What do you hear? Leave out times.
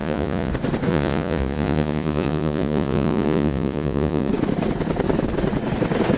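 Helicopter hovering low overhead, its rotor chopping steadily.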